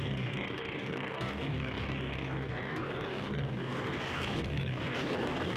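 John Deere tractor's diesel engine running steadily and loud while the tractor drives, heard from the cab.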